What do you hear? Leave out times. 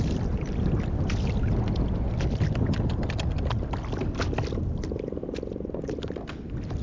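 Wind buffeting an outdoor microphone and small waves slapping and gurgling against a sit-on-top kayak's hull, with scattered sharp clicks and splashes.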